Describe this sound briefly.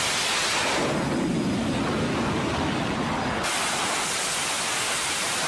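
Twin-engine F/A-18 fighter jets at full power on a carrier flight deck during catapult launches: a loud, continuous rushing jet noise that swells and shifts as the aircraft run up and launch.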